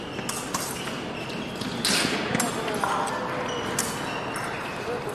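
Echoing large-hall background: indistinct distant voices with several sharp knocks and thuds scattered through, over a faint steady high-pitched tone.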